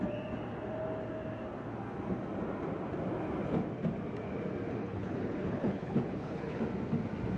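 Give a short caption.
A 681/683-series limited express electric train rolling through the station, its wheels clacking over rail joints in a repeated rhythm.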